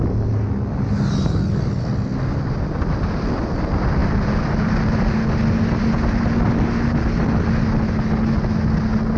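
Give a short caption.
Honda CB1000R's inline-four engine running at speed under a steady rush of wind.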